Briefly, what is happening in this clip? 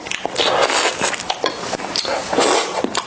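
Close-miked eating of raw marinated crab: sharp cracks of shell between the teeth and wet sucking sounds.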